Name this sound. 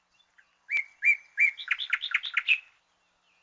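bird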